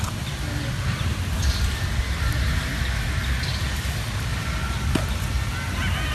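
Steady low rumble of outdoor background noise, with a single sharp click about five seconds in and a faint high tone near the end.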